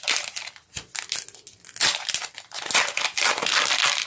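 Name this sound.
booster pack wrapper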